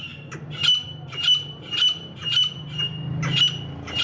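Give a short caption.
Female grey francolin (desi teetar) calling.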